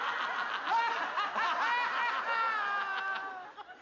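Men laughing heartily in rapid ha-ha pulses, dying away just before the end.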